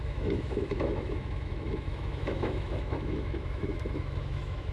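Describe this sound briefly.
A telehandler's diesel engine running steadily with a low rumble while it handles a steel rotary hoe on its forks. A few short knocks come over the engine.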